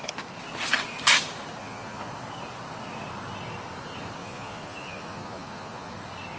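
Quick scuffs of shoes on a concrete tee pad during a disc golf run-up and throw, the loudest about a second in. After that, small birds chirp over a steady outdoor background.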